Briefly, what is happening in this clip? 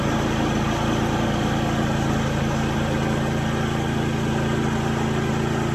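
Gas engine of a Norwood Frontier OS23 portable bandsaw mill running steadily.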